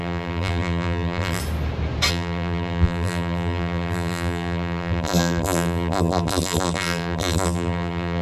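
Metal tools and parts clanking against the steel truck frame, a quick run of about eight sharp knocks starting about five seconds in, over a steady low hum.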